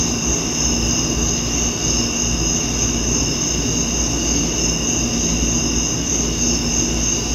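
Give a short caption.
Night insects, crickets, chirping in a steady, continuous chorus of high pulsing tones.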